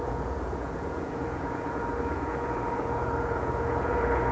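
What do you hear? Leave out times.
Two DF4B diesel locomotives hauling a passenger train, heard from a distance as they approach.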